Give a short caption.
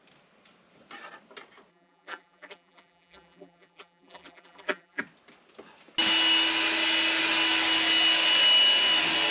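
Water spattering and spraying out of a caravan hot water heater's loose push-on fitting. After a sudden cut come faint clicks and knocks of handling.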